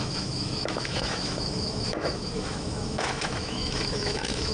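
A heavy knife chopping through a softshell turtle's hard shell on a wooden block: four sharp knocks about a second apart. Under them is a steady, pulsing chirp of crickets.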